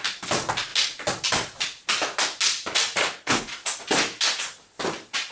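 Rattan eskrima sticks clacking in rapid, irregular flurries of double-stick strikes, about four sharp knocks a second, wood on wood and on padded armour and helmets.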